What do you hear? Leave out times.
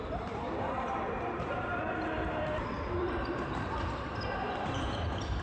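Badminton doubles play: sharp, irregular hits of rackets on a shuttlecock and players' footfalls on a wooden court, over the steady chatter of many players in a large sports hall.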